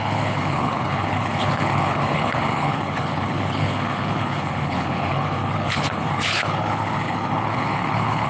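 Steady outdoor hum of distant engine traffic, broken by a few sharp clicks and, about two-thirds of the way in, a short cluster of louder clacks.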